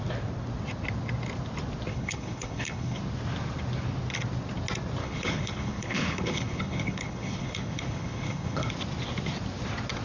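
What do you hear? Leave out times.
Small, irregular clicks and taps of a hex key and little brass standoffs against a metal Raspberry Pi case as they are fitted by hand, with a few louder clicks among them.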